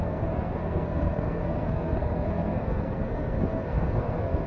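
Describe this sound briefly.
Honda Forza 300 scooter's single-cylinder engine running steadily at cruising speed, under wind rush on the microphone, with a steady whine held near one pitch.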